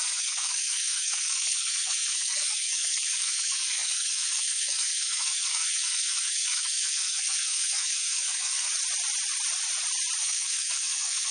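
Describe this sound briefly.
Small waterfall splashing down a rock face: a steady, even hiss of falling water, all high splash and no low rumble.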